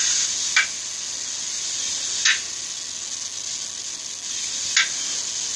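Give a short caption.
Small speaker of the DCC sound decoder in an N gauge Farish Class 20 model diesel locomotive, which is standing still: scattered, irregular sharp ticks and clicks over a faint hiss.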